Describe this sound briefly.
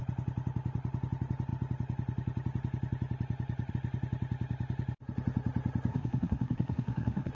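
Honda XL 600R's air-cooled single-cylinder four-stroke engine idling steadily, with even exhaust pulses and no revving.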